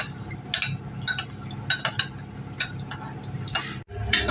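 Steel spoon clinking and scraping against a ceramic bowl while stirring custard powder into water, with irregular taps about every half second. Near the end the sound cuts off abruptly and a steady hum takes over.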